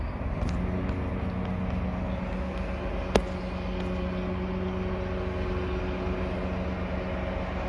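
Zero-turn riding lawn mower engine running steadily in the distance. A single sharp click about three and a half seconds in.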